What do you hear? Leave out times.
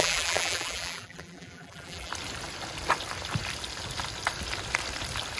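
Pieces of carp sizzling in hot oil in a frying pan over a wood fire.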